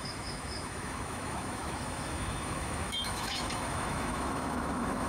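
A knife set down on concrete: two light metallic clinks about three seconds in, over faint steady background noise, with a soft swell of rustling near the end.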